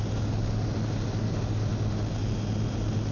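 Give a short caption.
Floatplane's piston engine and propeller droning steadily in flight, heard from inside the cabin as a loud, even low hum of unchanging pitch with rushing noise over it.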